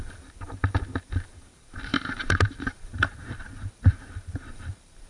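Footsteps on grass and rustling close to a body-worn camera, with two sharp clicks, the loudest sounds, a little after two seconds in; the noises stop about a second before the end.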